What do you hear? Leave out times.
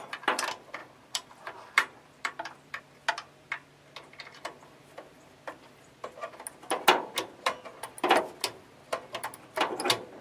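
Irregular metallic clicks and clinks of hand tools, in short clusters, as the starter's mounting bolts are snugged down on a 4A032 engine to hold the pinion's mesh with the flywheel ring gear.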